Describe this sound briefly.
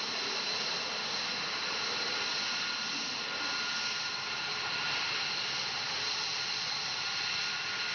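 Lockheed Martin F-22 Raptor's twin Pratt & Whitney F119 turbofan engines running as the jet taxis: a steady, loud jet whine.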